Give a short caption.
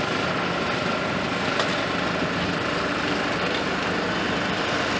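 Caterpillar 329E hydraulic excavator's diesel engine running steadily under working load as it digs and swings sand, with a steady high hydraulic whine over the engine.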